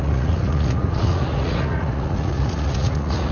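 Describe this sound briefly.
Dry, dusty clay lumps being crumbled between the hands and falling as powder and grit onto a gravelly heap, with irregular crunching crackles over a steady low rumble.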